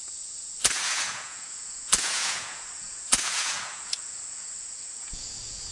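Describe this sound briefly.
A 10.5-inch AR-15 pistol in .223, fitted with a Griffin Armament Recce 7 suppressor, fired in irregular strings of single shots and quick doubles, about twenty shots in all. Some hits ring off hanging steel plates.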